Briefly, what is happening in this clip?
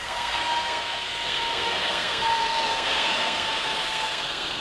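Jet engines of a climbing Garuda Indonesia Boeing 777 at takeoff power: loud jet noise with a whining tone that slowly falls in pitch.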